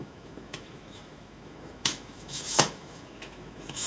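SilverCrest telescopic metal selfie stick being pushed shut and handled: a few short sliding scrapes and clicks of its sections, the loudest about halfway through.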